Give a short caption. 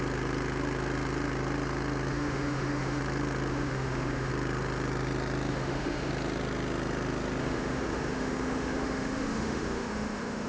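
Wood-Mizer LT15 Wide portable bandsaw mill sawing through a 28-inch cottonwood log: the engine runs steadily under load with the hiss of the blade cutting.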